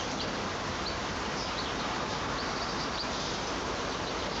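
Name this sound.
ambience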